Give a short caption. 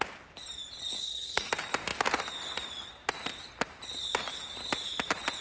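Firecrackers going off in rapid, dense cracks, with a high whistle sounding again and again over them.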